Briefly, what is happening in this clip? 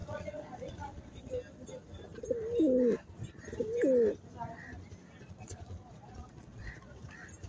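Domestic pigeons cooing.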